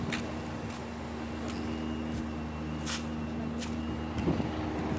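Steady low motor hum with a few faint taps and clicks.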